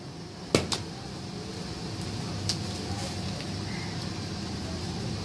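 Hand cutter snipping through the twigs holding a wild honey bee comb: two sharp snaps about half a second in and a lighter one about two and a half seconds in, over a steady low hum.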